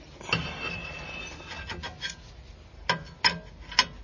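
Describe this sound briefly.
A few sharp metallic clicks and clinks at irregular intervals, with a brief squeak after the first, as the centre screw of a three-armed brake-disc puller is turned against a rust-seized brake disc.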